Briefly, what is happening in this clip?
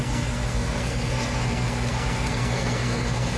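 Steady low mechanical hum throughout, with a few faint ticks scattered over it.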